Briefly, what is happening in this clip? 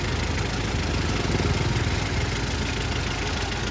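Car engine idling steadily, heard from inside the car's cabin.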